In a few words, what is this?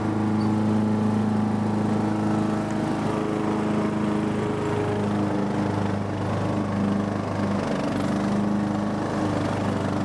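riding mower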